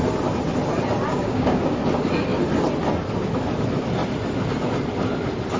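Diesel regional railcar heard from inside, running along the line: a steady engine hum and running noise, with the clickety-clack of the wheels over the rail joints.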